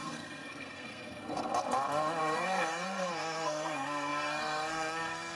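Trabant 601 rally car's two-stroke twin engine running hard at high revs. Its note grows loud about one and a half seconds in and wavers up and down, then holds and slowly climbs, over the hiss of tyres on gravel.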